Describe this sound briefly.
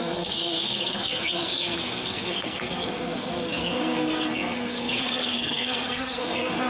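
Insects calling in repeated short bursts of rapid, high-pitched pulses. A few low pitched tonal sounds come in between.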